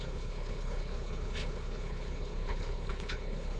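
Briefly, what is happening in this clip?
A machine running steadily with an even drone that keeps one pitch throughout, with scattered light clicks and taps.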